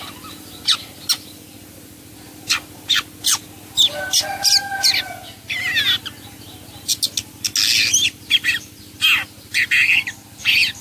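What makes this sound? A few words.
shrike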